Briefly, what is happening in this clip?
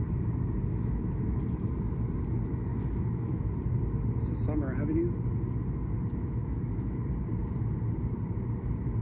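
Steady, low cabin roar of a Boeing 737 MAX 8 airliner in flight, the engine and airflow noise heard from a window seat.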